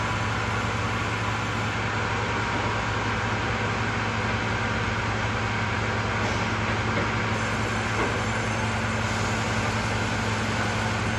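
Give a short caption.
Twin-band runaround resaw running through cants, a steady loud machine noise over a low hum.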